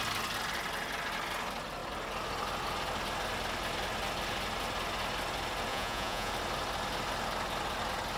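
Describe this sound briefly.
Scania R 730's V8 diesel engine idling steadily, heard close up from beneath the truck.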